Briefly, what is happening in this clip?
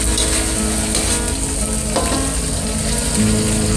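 Spice paste sizzling in hot oil in a steel wok while a metal spatula stirs it, scraping and clinking against the pan now and then.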